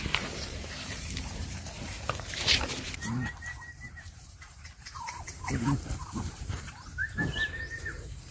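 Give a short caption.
Puppies and dogs milling about close by.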